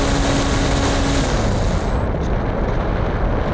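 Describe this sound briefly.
Onboard sound of a radio-controlled model plane's motor and propeller, with heavy wind rush on the microphone.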